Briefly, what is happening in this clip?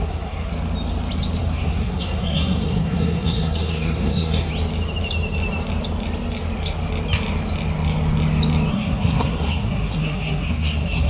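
Background birdsong.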